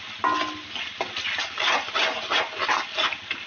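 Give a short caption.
Wooden spatula stirring and scraping a thick tomato-and-spice masala around a metal kadai as it fries in oil.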